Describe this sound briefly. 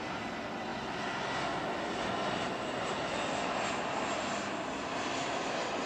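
Boeing 737 jet engines on landing approach, flying low overhead.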